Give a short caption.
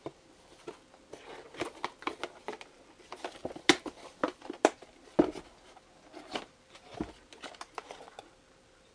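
Rummaging through a box and its packaging.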